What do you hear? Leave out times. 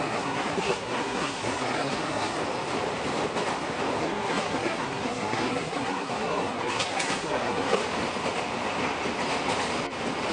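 Running sound of a JR Kyushu 415 series 500-subseries electric train at speed, heard inside the passenger car: a steady rumble of wheels on rail with a few faint clicks of rail joints along the way.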